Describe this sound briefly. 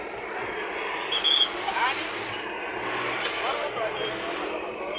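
Steady road traffic noise from passing cars and motorcycles.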